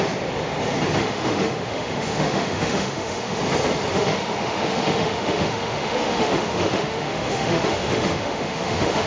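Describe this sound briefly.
Long freight train passing close by, its wagon wheels clacking over the rail joints in a steady repeating rhythm.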